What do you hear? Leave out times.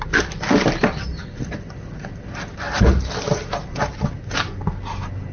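Projector packaging handled by gloved hands: foam sheet and plastic wrap rustling and crinkling, with cardboard box flaps moved and a few sharp knocks.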